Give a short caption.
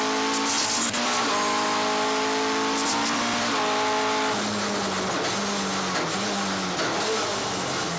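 Onboard sound of a BRL Light race car's engine running hard, heard from inside the cockpit. Its pitch climbs and drops back again and again with the revs.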